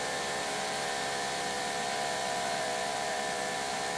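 Greenworks Pro 2700 PSI electric pressure washer running under load, its motor and pump giving a steady whine over the hiss of water spraying through a 3.5 mm, 40-degree nozzle, at about 1100 to 1200 PSI.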